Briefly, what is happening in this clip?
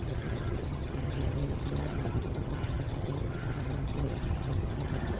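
Steady low rumble of a bicycle ride on a road.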